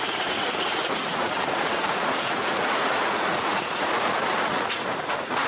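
Steady rushing wind across the microphone on an open ship's deck at sea, with a few short knocks near the end.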